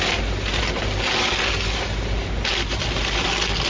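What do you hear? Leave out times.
Thin tissue-paper sewing pattern pieces crinkling and rustling as they are smoothed flat and handled, in a few short bursts.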